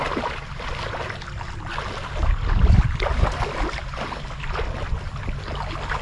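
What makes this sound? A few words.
water splashing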